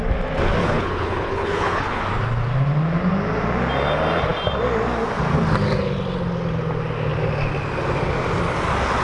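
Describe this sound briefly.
Koenigsegg hypercar's twin-turbo V8 accelerating through traffic, its pitch rising and dropping several times as it revs and shifts.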